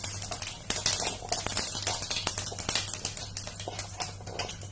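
Cumin seeds crackling and popping in hot oil in a pan: a dense run of sharp pops that thins out near the end as the seeds brown for the tempering.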